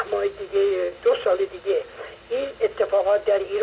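Speech only: a caller talking over a telephone line, the voice narrow and thin.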